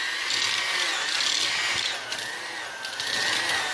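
Electric hand mixer running steadily, its beaters churning a thick cream cheese filling in a bowl; the motor's whine wavers slightly in pitch as it works through the mix.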